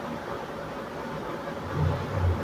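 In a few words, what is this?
room tone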